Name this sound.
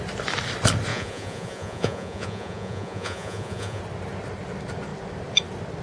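Geiger counter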